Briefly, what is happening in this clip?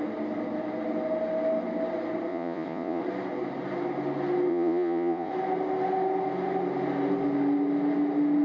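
Rolling-resistance test rig running: a Specialized S-Works Ground Control mountain-bike tyre spinning on a motor-driven drum, giving a steady mechanical hum and whine. Several tones in the whine slowly rise in pitch.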